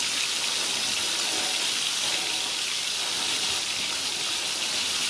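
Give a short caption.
Two horse mackerel frying in hot oil in a steel wok: a steady sizzle that does not let up.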